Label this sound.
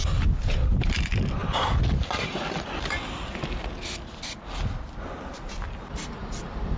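spray can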